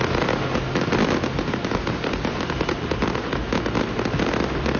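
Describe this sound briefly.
Large fireworks display: dense, continuous crackling and popping of many shells bursting at once.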